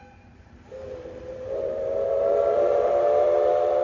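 Steam whistle of a JNR Class D51 steam locomotive sounding one long blast as the train sets off: a chord of several close tones that rises slightly at the start, holds, then cuts off near the end. The tail of an earlier whistle blast dies away at the very start.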